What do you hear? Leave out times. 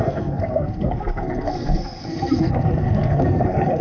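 A scuba diver breathing through a regulator, heard underwater: long rumbling, gurgling rushes of exhaled bubbles, broken a few times by a short hiss of an inhalation.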